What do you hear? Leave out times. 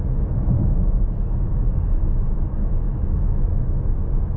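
A 2023 Tesla Model S Long Range, a dual-motor electric car, driving at a steady pace. With no engine note, what is heard is the even, low rumble of tyres on the road.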